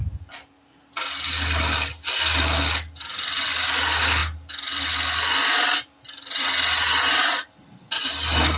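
A spindle gouge cutting into a long wooden spindle spinning on a wood lathe, shaping an ogee curve. It is heard as a run of short, rasping cuts about a second each with brief breaks between, starting about half a second in, over a faint steady hum.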